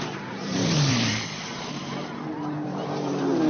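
Low-flying WWII propeller fighter planes passing overhead, twice, the engine pitch falling as each one goes by; the second pass is the louder, near the end.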